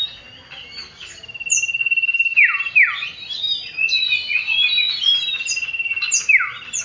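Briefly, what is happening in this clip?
Common iora (cipoh) singing.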